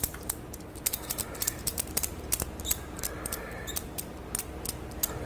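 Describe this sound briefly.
Light, irregular clicks and ticks of a retaining strap and its buckle hardware being fitted and snugged by hand around an aircraft integrated drive generator on its lift fixture, over a faint steady hum.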